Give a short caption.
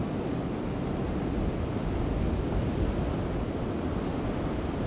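Surf breaking and washing onto a sandy beach in a steady rush of noise that swells and eases slowly.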